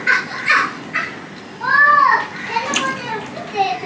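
Fingers mixing rice on a steel plate give a few short, sharp clicks and squishes. About halfway, a child's high voice calls out once in the background; this is the loudest sound.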